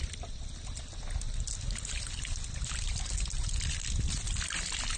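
Hands working a wet cast net full of small fish on watery mud: irregular squelching, dripping and small splashes, with many short wet clicks and crackles.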